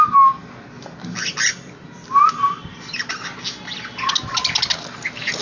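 Budgies calling: two short squawks right at the start, another about two seconds in, then a burst of quick chatter in the second half, among light clicks of beaks picking at food in the dish.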